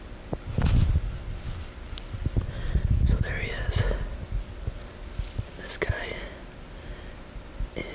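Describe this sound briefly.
A man whispering softly, with rustling and scattered low thumps of handling.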